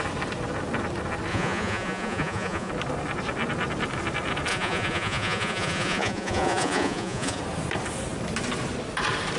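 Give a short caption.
Carrom break shot.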